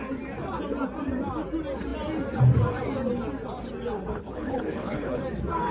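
Chatter of a crowd of people talking at once, a steady babble of many overlapping voices.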